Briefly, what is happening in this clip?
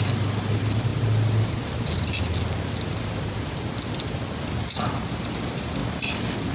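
Small metal fishing tackle being handled: light, scattered clicks and taps of a wire, a bullet weight and a hook.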